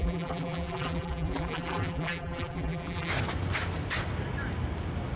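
A tennis ball struck by a racket with one sharp pop about a second in, amid several scuffing footsteps of players moving on a clay court, over a steady low background rumble.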